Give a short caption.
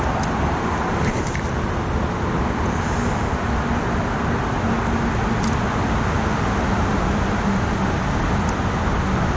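Steady road traffic noise, a constant wash of cars.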